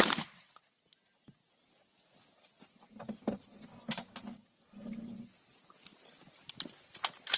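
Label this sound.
shotgun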